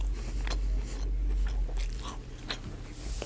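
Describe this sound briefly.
Close-miked chewing of chicken fajitas and rice: a run of irregular wet mouth clicks and smacks.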